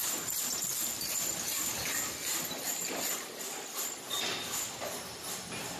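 Heavy draft horse team pulling a cart past: a steady beat of hoofbeats with harness and trace chains jingling in time, about two to three a second, fading as the team moves away.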